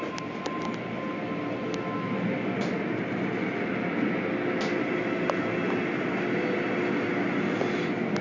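Automatic car wash running, heard from inside the car: a steady rush of spraying water and cloth strips and brushes working over the car, with a few scattered sharp clicks against the glass.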